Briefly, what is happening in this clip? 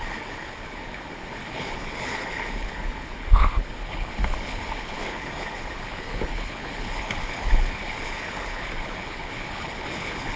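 Whitewater rapids rushing around an open canoe, a steady noise of moving water that swells and eases as the boat runs the drops.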